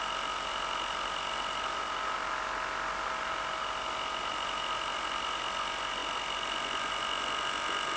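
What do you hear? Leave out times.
Fifty-year-old Johnson 2 HP Seahorse two-stroke outboard motor running steadily, pushing a canoe at cruising speed, a constant humming drone.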